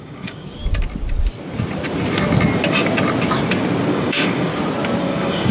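Scattered light metallic clicks and taps as a diesel fuel pump is worked off its mounting studs, its copper shims shifting against the aluminium housing. The sharpest click comes about halfway through.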